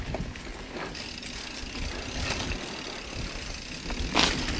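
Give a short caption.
Mountain bike rolling down a dirt trail: wind buffeting the microphone and tyres rumbling on the dirt, with a few sharp knocks and rattles from the bike.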